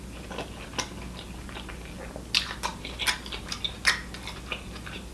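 Close-miked chewing of a mouthful of triple bacon burger: soft wet mouth clicks and smacks, with a run of sharper clicks from about two to three and a half seconds in.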